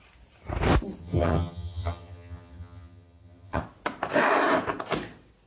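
Handling noise of a phone and things being moved on a desk: a few knocks with spells of rubbing and scraping, about one and four seconds in.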